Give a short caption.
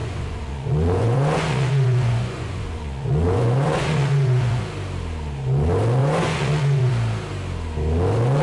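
Subaru S207's turbocharged flat-four engine heard through its stock STI quad-tip exhaust.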